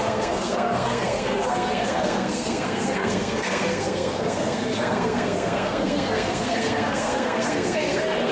Newport, Isle of Wight, UK - Art centre cafe noise
ambient cafe noise, many indistinct conversations, occasional sound of coffee machine and crockery, heavy rain outside. H2n recorder.